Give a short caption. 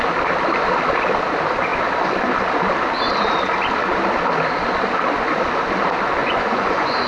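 Mountain stream running with a steady rush of water.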